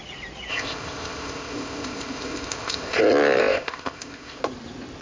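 Metal spatula stirring a pot of thick simmering khichuri, giving a few faint ticks and scrapes against the pot. About two and a half seconds in, a brief, louder voice-like call breaks in.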